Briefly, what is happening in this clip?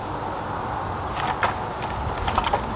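Wooden-framed wire-mesh gate rattling, its hardware clicking and knocking as a dog pushes and jumps against it: a few scattered sharp knocks.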